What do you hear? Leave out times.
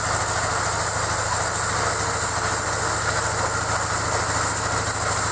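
A log splitter's Möller 6.5 hp 196 cc single-cylinder petrol engine, driving a tractor hydraulic pump.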